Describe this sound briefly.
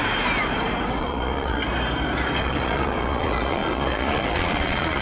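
Metal rollers of a long roller slide rumbling and rattling steadily under riders sliding down.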